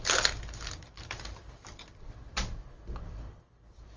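Foil wrapper of a Panini Prizm football card pack crinkling as it is torn open, followed by a few soft clicks and rustles as the stack of cards is slid out and handled.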